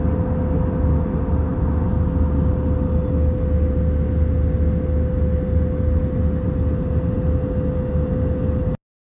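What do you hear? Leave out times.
Airbus A320 cabin noise in flight from a window seat: a steady low rush of engines and airflow with a constant hum tone.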